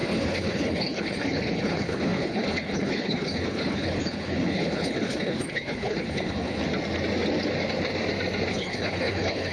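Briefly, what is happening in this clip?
Crawler bulldozer at work: its diesel engine and steel tracks running in a steady mechanical din.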